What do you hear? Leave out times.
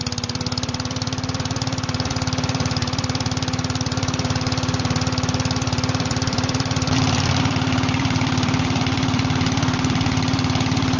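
Predator 301cc single-cylinder engine on a walk-behind leaf blower, just pull-started cold on full choke, running.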